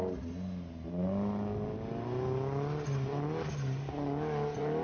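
Mazdaspeed3's turbocharged 2.3-litre four-cylinder accelerating hard on an autocross run. The revs climb and drop several times.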